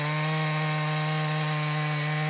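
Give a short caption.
Echo CS-620 two-stroke chainsaw with a 24-inch bar revving up and cutting full-bar-depth into a dense honey locust log.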